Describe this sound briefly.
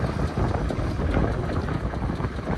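Heavy diesel machinery running steadily: a dump truck's engine working as it raises its bed and tips a load of dirt, with a bulldozer behind it. Wind buffets the microphone throughout.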